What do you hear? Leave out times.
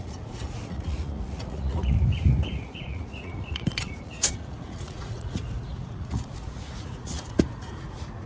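Handling a wooden post around a metal post base on concrete: scattered low bumps and a few sharp knocks of wood against metal. Small birds chirp in short runs of quick notes in the background.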